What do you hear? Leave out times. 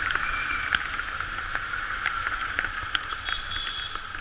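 Bicycle tyres hissing over wet, rain-soaked asphalt while riding, with a steady low rumble underneath and scattered sharp ticks.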